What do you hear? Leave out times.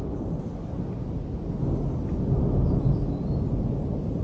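Rolling thunder.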